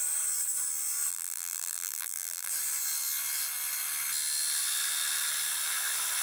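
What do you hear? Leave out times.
Parting tool cutting into a wood-and-resin clock blank spinning on a wood lathe, parting it off: a loud, steady, high-pitched scraping hiss.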